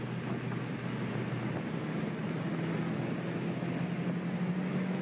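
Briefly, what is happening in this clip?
Turbocharged car's engine running at highway speed under road and wind noise, heard from inside the cabin.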